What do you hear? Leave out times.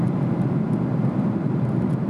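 Steady cabin noise of a Boeing 767-300 in flight, heard from a seat by the wing: engine and airflow noise as a low, even rush that does not change.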